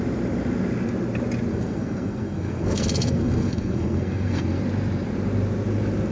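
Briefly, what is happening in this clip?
Car engine and road noise heard from inside the moving car's cabin, a steady low hum.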